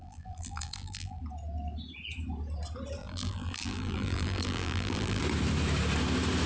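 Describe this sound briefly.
Sharp clicks and small plastic rattles from the opened angle grinder's switch and housing parts being handled and pulled apart.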